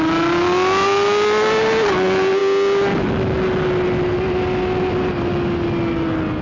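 BMW S1000RR inline-four engine heard from on the bike: revs climb for about two seconds, dip at a gear change, then hold fairly steady and sag slowly, with a steady rush of wind noise underneath.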